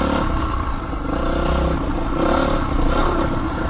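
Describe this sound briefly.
Dirt bike engine running while being ridden, the revs rising and falling as the throttle is opened and closed, with a few louder swells of acceleration.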